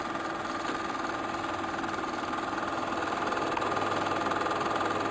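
Steady, fast mechanical clatter of a film projector running, with one sharp click a little past the middle.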